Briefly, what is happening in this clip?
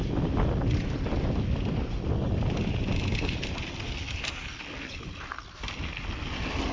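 Mountain bike rolling fast downhill on a dirt trail: wind buffeting the camera microphone over the rumble of the knobby Maxxis DHF tyres on dirt, with scattered clicks and rattles from the bike.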